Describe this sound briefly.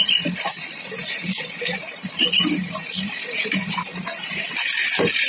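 A few light clinks against a frying pan.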